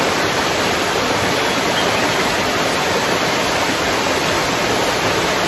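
Steady rushing of flowing water from a stream or river, an even, unbroken noise throughout.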